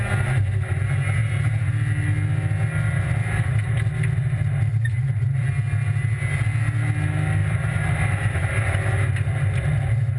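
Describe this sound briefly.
Rally car engine heard from inside the cabin, run hard along a stage: it rises in pitch through the gears.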